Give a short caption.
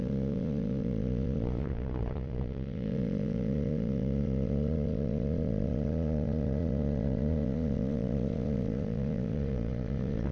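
Vehicle engine running at a steady, even pace while driving along a paved road.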